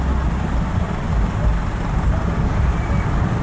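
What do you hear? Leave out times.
Street traffic: trucks and buses running and creeping forward in a slow line, a steady engine noise throughout.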